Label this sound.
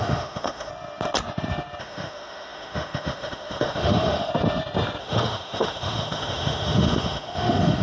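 footsteps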